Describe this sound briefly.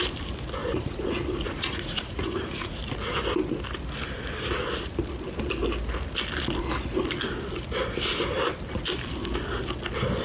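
Close-miked eating: a person biting kernels off a cob of boiled corn and chewing, with irregular wet mouth clicks and crunches.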